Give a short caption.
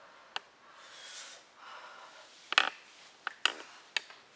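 Breathy sniffles and sharp breaths from a person in pain after eating very spicy food, broken by many small clicks and knocks.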